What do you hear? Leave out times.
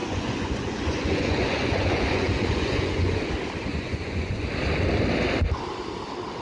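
Sea surf washing onto a sandy beach and around a jetty, rising and falling in slow swells, with wind buffeting the microphone.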